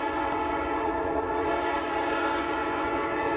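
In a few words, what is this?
freight train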